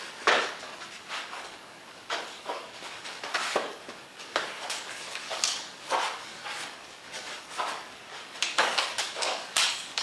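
Hand-to-hand sparring: about a dozen irregular, sharp slaps and thuds as hands and arms strike and block, with shuffling footwork between them.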